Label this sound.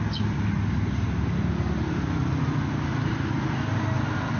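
vehicle engine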